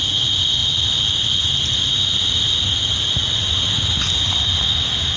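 Steady, high-pitched trilling of a night insect chorus, faint and unbroken, with a single soft tick about midway.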